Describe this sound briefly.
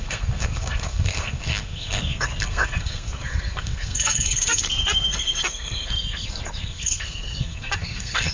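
Birds calling around a nesting site.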